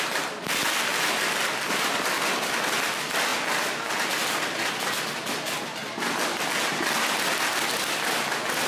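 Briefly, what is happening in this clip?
Strings of firecrackers going off in a loud, dense, continuous crackle of rapid bangs, with a few short lulls.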